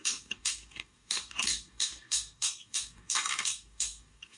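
Pliers clinking and clicking against the brass and copper fittings of an electric shower's heater, working at a small spring clip. About a dozen sharp metallic clinks, two or three a second, bunched closely a little past three seconds in.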